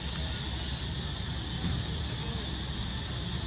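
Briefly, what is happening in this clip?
Steady outdoor ambience: a constant high insect drone over a low rumble, with no distinct calls.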